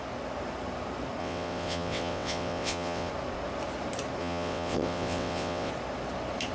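Scattered clicks and taps of a screwdriver and metal parts as an OS 120AX model glow engine is handled and taken apart, with one louder metallic clunk about four and a half seconds in that rings briefly. A faint steady hum sits underneath.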